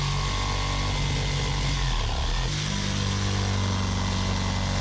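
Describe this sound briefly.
Cordless jigsaw with a fresh fine metal-cutting blade sawing a slot through a panel.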